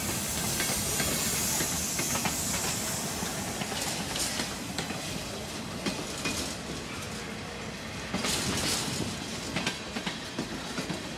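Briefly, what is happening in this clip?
Freight train cars (tank cars, covered hoppers and boxcars) rolling past close by, their steel wheels clacking over the rail joints in a loud, steady rumble.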